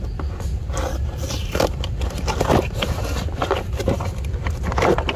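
A toy box being opened by hand: cardboard and plastic packaging rustling and crinkling, with a few sharp clicks and taps.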